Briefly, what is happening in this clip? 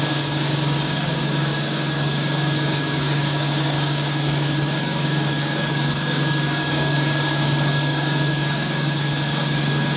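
An industrial machine tool running steadily: a constant hum with a few held tones over a high hiss.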